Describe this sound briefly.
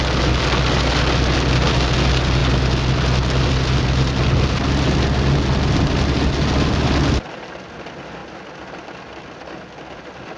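Torrential rain pounding on a car's roof and windscreen while driving.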